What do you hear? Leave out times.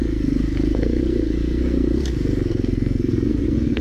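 Husqvarna four-stroke single-cylinder dirt bike engine running steadily under throttle, with an occasional sharp knock.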